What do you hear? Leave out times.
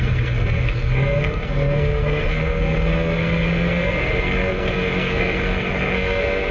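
Race car's engine heard from inside the cockpit at racing speed, its revs climbing and falling over and over as the car accelerates and backs off through the bends.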